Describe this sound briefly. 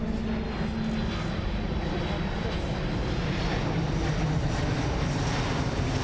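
USAF C-17 Globemaster III's four Pratt & Whitney F117 turbofan engines running loud and steady in a slow, low pass with the landing gear down.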